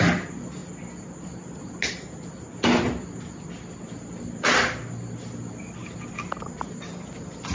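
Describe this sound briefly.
Irregular knocks and clinks of hand tools against metal pump parts, a dozen or so sharp hits with uneven gaps.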